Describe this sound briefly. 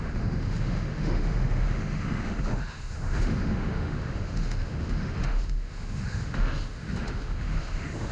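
Wind rushing over an action-camera microphone on a mountain bike descending a loose gravel trail at speed, with the tyres rumbling over stones and short knocks and rattles as the bike hits bumps.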